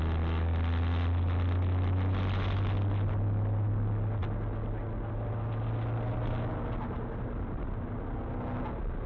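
Mitsubishi Lancer Evolution wagon's turbocharged four-cylinder engine pulling under load, heard loud from inside the cabin over constant road and wind noise. The engine note rises over the first few seconds, then holds steady.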